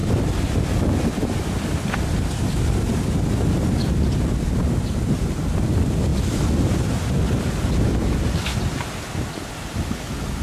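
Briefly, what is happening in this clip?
Wind buffeting the microphone over the steady wash of surf breaking on the shore.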